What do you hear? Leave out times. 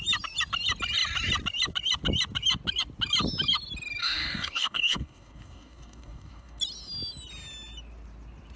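Young gulls squawking.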